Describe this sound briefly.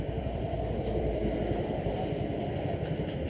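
Small motorcycle engine idling with a fast, even beat.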